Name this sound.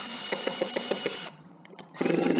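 power drill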